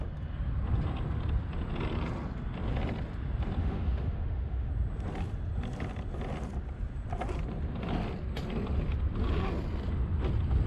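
RC rock crawler's electric motor and geartrain grinding along at crawling speed, picked up by a camera on its hood, with irregular scrapes and knocks of tyres and chassis over rock and dry leaves.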